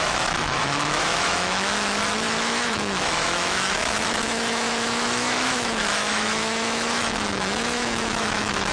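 Skoda Fabia rallycross car's engine at full racing effort, heard from inside the cabin. The revs climb and drop several times, falling sharply about three seconds in and twice more later, over a steady hiss.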